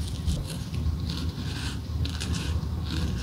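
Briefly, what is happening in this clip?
Stiff-bristled glue brush scratching and scrubbing over a piece of leather as it spreads adhesive, in short irregular strokes.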